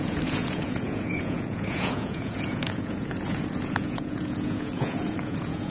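Scattered light clicks and rustling, as of small things being handled, over a faint steady hum.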